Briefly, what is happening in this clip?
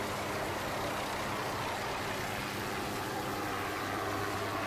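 MQ-8B Fire Scout unmanned helicopter's turboshaft engine and rotor running at a steady, constant level: a low hum with a rushing noise over it.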